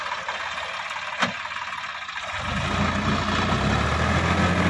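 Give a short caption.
Sonalika DI-50 RX tractor's diesel engine running.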